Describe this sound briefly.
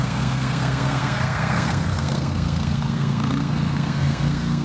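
Polaris MV 850 ATV engines running, with their pitch rising and falling again and again as the riders open the throttle and ease off.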